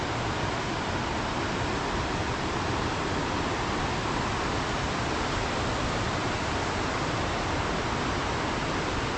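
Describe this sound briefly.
A swollen, muddy mountain river in flood rushing steadily over rocks.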